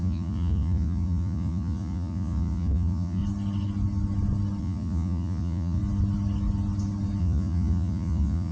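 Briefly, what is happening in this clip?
Steady low machine hum, unchanging in pitch and loudness, with a few faint light taps.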